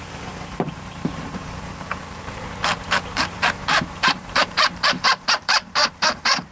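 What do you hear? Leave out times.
Cordless DeWalt impact driver driving a screw up through the support foot into the bottom rail of a vinyl Trex railing.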